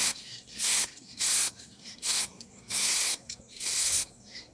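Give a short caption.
Aerosol can of Motip wheel spray paint being sprayed in short passes.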